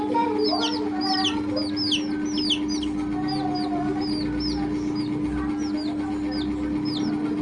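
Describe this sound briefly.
Baby chicks peeping.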